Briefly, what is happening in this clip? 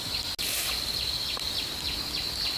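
Outdoor ambience with a steady, high-pitched insect drone, broken by a few brief louder noises.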